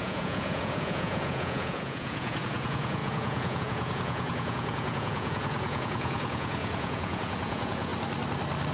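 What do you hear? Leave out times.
Vintage tractor engines running as the tractors pass one after another. The most prominent is a hot-bulb Landini single-cylinder engine with a rapid, even exhaust beat.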